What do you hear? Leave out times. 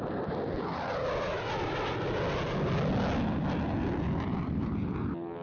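A Vought F4U Corsair's Pratt & Whitney R-2800 radial engine at takeoff power as the plane runs past.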